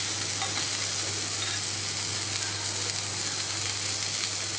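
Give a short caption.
Cubes of A5 wagyu beef sizzling steadily on a hot steel teppanyaki griddle, over a constant low hum.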